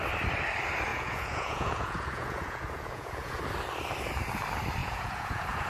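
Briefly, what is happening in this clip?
Road traffic going by.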